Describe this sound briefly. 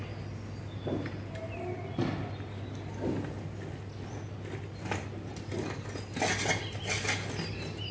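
Long-handled garden hoe scraping and chopping through soil and weeds in faint, irregular strokes. Small birds chirp now and then, over a steady low hum.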